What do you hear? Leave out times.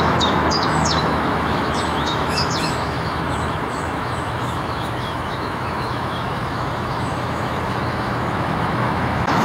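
A small bird calling a quick run of short, high, falling chirps over a steady outdoor hiss of wind and open countryside.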